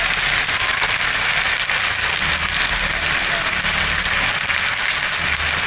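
Pork and potato chunks sizzling in a wok, a steady frying hiss with a few small pops or ticks.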